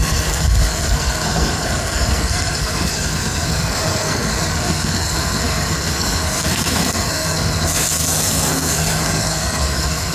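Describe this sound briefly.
Fat dripping from rotisserie-cooked sirloin onto a gas grill's flames: a steady hiss.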